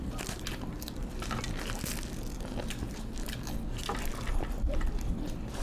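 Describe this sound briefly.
People crunching and chewing mouthfuls of bhel puri, a dry snack of puffed rice and crisp sev. A string of small crisp crunches.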